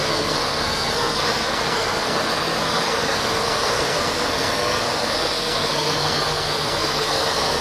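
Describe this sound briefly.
Mack ASET E7 turbocharged inline-six diesel in a truck tractor, idling steadily.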